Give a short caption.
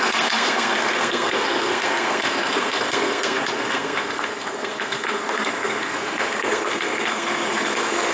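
Model train running along the layout track: a small electric motor's steady whirr with a high whine, and rapid, irregular clicking of the wheels over rail joints and pointwork.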